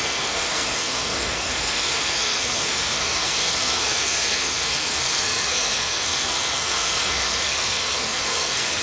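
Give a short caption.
Oxy-fuel cutting torch on a profile-cutting machine hissing steadily as it cuts a 30-degree weld bevel along a steel plate.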